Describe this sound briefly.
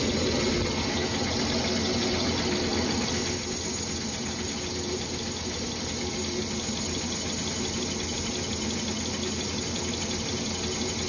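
Jumbo-roll (maxi roll) toilet tissue rewinding machine running with a steady low hum and roller rattle.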